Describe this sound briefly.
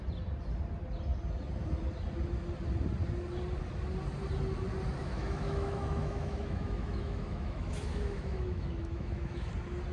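Distant vehicle noise: a low rumble throughout.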